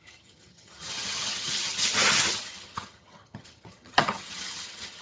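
Aluminium foil being pulled off the roll and torn off: a long crinkling rustle starting about a second in, then a few sharp crackles with one loud snap just past four seconds, and lighter crinkling as the foil is pressed over the pot.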